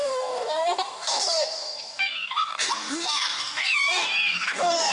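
High-pitched laughter in quick bursts that swoop up and down in pitch, with a low drone coming in underneath about halfway through.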